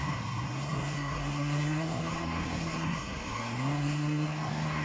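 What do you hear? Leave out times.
Jet ski engine running under way, its pitch dropping and climbing again several times as the throttle is eased and reopened, with a steady high whine and a hiss of wind and water.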